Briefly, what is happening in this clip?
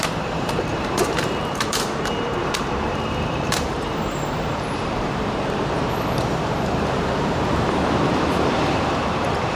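Honor guard rifle drill.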